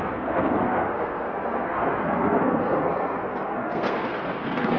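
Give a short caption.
Belgian Air Force F-16AM Fighting Falcon's Pratt & Whitney F100 turbofan.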